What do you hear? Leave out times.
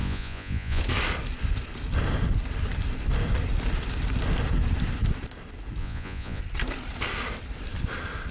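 Mountain bike riding down a rough dirt trail, picked up by a GoPro on the bike or rider: the bike rattles and knocks irregularly over bumps and roots, over a constant low rumble from the tyres and rushing air.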